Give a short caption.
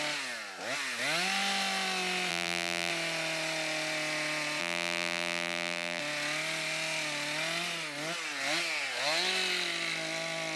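Stihl two-stroke chainsaw running at high throttle as it carves into a wooden stump. The engine drops in pitch and climbs back again and again, often several times in quick succession, as the throttle is eased off and reopened between cuts.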